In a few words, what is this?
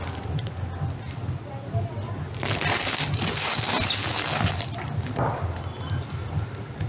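plastic sleeve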